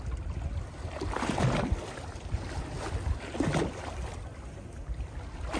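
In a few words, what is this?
sea waves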